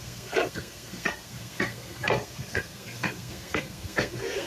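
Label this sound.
ticking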